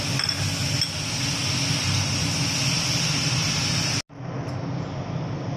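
A spatula stirring dry semolina in a pan, clinking sharply against the pan twice about half a second in, over a steady background hum. The sound cuts out for a moment about four seconds in, then the hum resumes.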